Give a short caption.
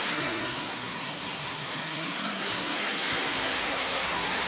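Pulling-tractor engines running loud and steady.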